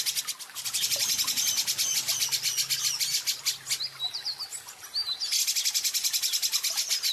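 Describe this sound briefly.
White-rumped shama (murai batu) singing.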